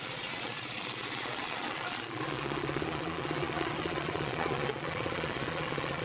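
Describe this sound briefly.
Single-cylinder diesel engine running steadily under load, driving a homemade table circular saw as it rips lengthwise through a teak log. The blade's rough cutting noise comes and goes as the log is fed through.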